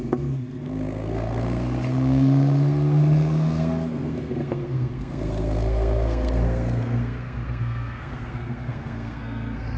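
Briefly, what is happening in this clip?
Audi B8 A4's turbocharged EA888 four-cylinder, catless downpipe and near-straight-piped exhaust, accelerating in several pulls with the engine note climbing and dropping between them.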